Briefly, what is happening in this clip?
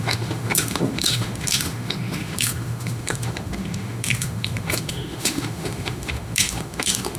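Close-miked eating of rice and curry by hand: wet chewing, lip smacks and mouth clicks, irregular and unbroken, with a few louder smacks, over a faint steady low hum.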